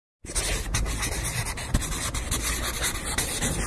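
Pen scratching continuously across a drawing surface as lines are sketched, starting about half a second in.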